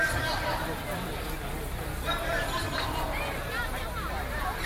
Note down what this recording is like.
Protest against the government, A noncommissioned officer's death, Sony PCM D50 + Soundman OKM II